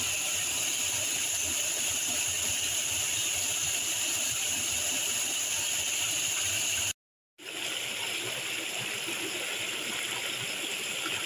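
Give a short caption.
Small waterfall and stream running over rocks into a pool: a steady rush of water.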